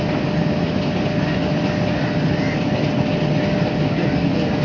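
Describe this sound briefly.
Passenger train crossing a river bridge, giving a steady, even rumble with a thin steady tone running through it, along with the engine of a small motorboat on the water.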